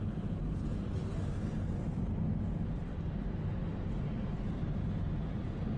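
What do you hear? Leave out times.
Car driving at steady speed, heard from inside the cabin: a continuous low rumble of road and engine noise.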